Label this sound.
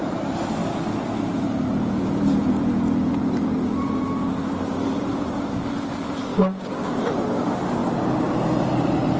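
bus engine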